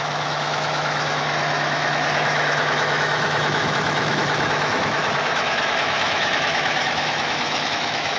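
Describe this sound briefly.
Detroit Diesel 8V92 two-stroke V8 diesel idling steadily, with an even, unbroken drone. It has been freshly tuned with new stock-size injectors, both banks' injectors synced and the timing set, and the owner says it runs very good at idle.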